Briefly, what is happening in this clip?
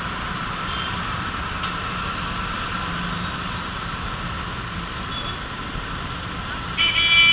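Steady traffic noise in slow, congested road traffic, broken by vehicle horns.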